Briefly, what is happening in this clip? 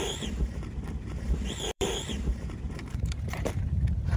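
Redcat Kaiju RC monster truck's brushless motor whining as it is revved up and down again and again, in short rising-and-falling bursts, with rumbling tyre and chassis noise as it drifts over wet ground.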